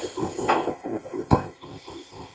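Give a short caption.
Kitchen handling sounds.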